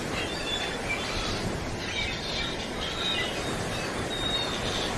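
Background nature soundscape: birds chirping and whistling faintly here and there over a steady wash of sea surf.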